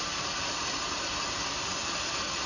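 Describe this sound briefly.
Sawmill saw cutting a teak log.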